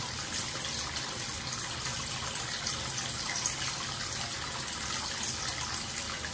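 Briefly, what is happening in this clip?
Thin stream of water from a wall-mounted tap running into a ceramic wash basin: a faint, steady splashing, with tiny drip-like flecks in it.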